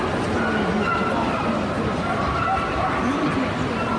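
Steady murmur of many voices in a large hall, with a dog whining in short, high drawn-out notes several times.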